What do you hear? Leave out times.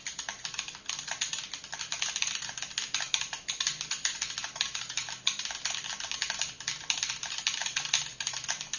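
Fast, continuous typing on a gasket-mounted Bear 65 V2 mechanical keyboard with Lila switches on an aluminium plate and GMK keycaps.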